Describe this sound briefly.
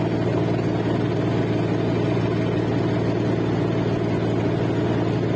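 Engine of a sand-pumping dredge boat running steadily at constant speed, a loud continuous hum.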